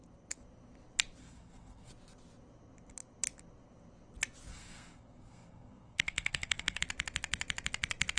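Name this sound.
keyboard switch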